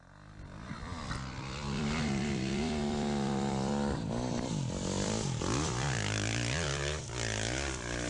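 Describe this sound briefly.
2021 Husqvarna FX350 dirt bike's single-cylinder four-stroke engine revving up and down as it is ridden over rough ground.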